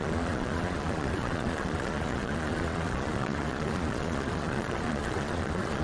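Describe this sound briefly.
A river running close by: a steady, even rush of water.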